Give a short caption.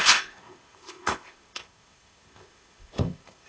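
Scattered light clicks and knocks of hands handling a Miata hard top and its latch hardware.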